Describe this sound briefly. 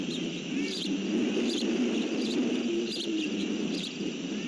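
Insects chirping steadily outdoors.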